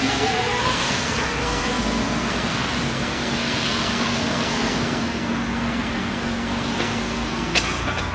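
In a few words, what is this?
race car engine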